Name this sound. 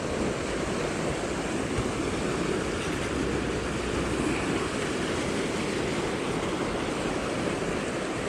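river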